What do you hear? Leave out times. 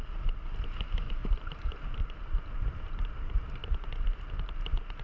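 Mountain bike riding over rough ground: a constant, rapidly jolting low rumble with wind on the microphone.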